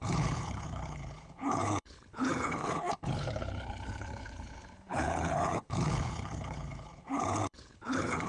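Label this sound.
tiger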